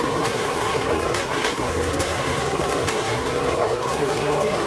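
Concrete pump running steadily while pushing concrete through its hose: a steady engine whine with a low pulsing that comes and goes every second or so, and scattered clicks and knocks.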